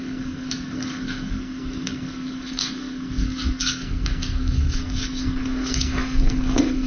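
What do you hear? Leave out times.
Scattered light clicks and taps at irregular spacing over a steady low hum.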